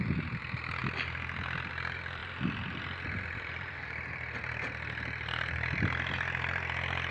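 Farm tractor's diesel engine running steadily, a constant low drone while it works the field.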